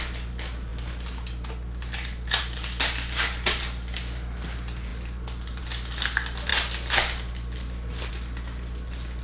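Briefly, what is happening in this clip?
Foil wrappers of Skybox Metal Universe Champions trading-card packs crinkling and tearing as packs are ripped open by hand. The sound comes in repeated short bursts.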